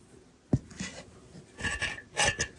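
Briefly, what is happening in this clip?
A pick scraping and tapping inside the water jacket of a cast-iron Toyota 2JZ engine block, breaking up crumbly coolant scale deposits: scattered small clicks and scratches.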